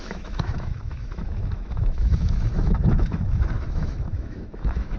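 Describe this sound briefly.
Wind buffeting a mountain biker's action-camera microphone, over the continuous rattle and clatter of the bike descending a rough, stony dirt trail.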